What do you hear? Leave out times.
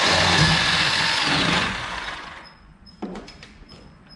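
Cordless electric chainsaw running at full speed with a steady high whine, cutting into a boat's transom.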